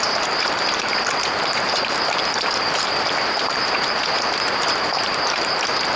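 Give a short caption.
Steady high-pitched insect chorus, typical of crickets.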